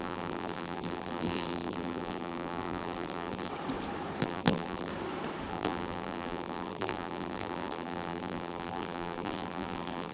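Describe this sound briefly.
Eating at a table by hand: rice being mixed and scooped on plates, chewing and a few small sharp clicks and taps.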